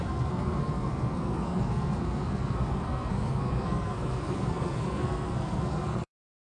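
Steady road and engine noise inside a moving car's cabin, heaviest in the low end, cutting off abruptly about six seconds in.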